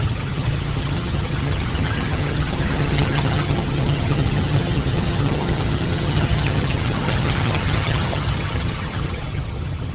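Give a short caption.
Water splashing steadily into a pool from a sheer-descent water feature.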